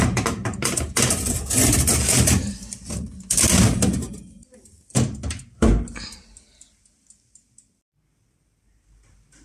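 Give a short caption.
Metal baking tray clattering and scraping against the oven's rack runners as it is slid into the oven, ending in a heavy thump, typical of the oven door being shut.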